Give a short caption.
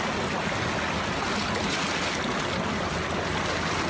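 Steady wash of shallow sea water and wind, with light splashing and sloshing from people wading waist-deep.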